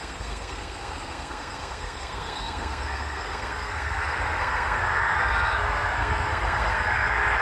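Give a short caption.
Crickets trilling steadily in the woods.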